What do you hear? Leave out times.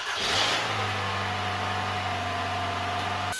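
Toyota Camry 2.5-liter four-cylinder engine running steadily after a transmission replacement, warming the freshly filled transmission fluid.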